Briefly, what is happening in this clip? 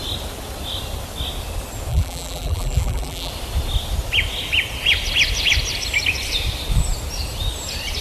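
Several birds chirping and calling in fast trills of rapidly repeated notes, overlapping at times, over a steady low rumble.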